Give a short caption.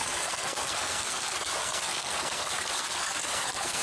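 Shallow water rushing and splashing over ground right at the microphone: a loud, steady gush.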